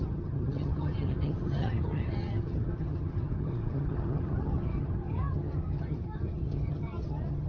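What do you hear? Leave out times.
Leyland Leopard PSU3 coach's underfloor diesel engine running on the move, heard inside the saloon as a steady low drone, with passengers chatting over it.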